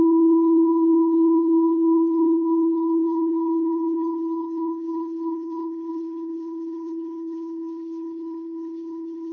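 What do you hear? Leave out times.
A singing bowl ringing with a low steady tone and a slow wavering pulse, fading.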